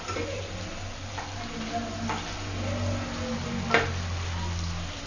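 Paneer cubes sizzling in hot oil in a non-stick pan, a steady hiss, while a spatula stirs them. The spatula scrapes and knocks against the pan a few times, loudest about four seconds in.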